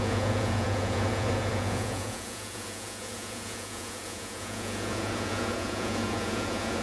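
Coin-operated rice polishing machine running with a steady mechanical drone and hiss. A low hum drops away about two and a half seconds in.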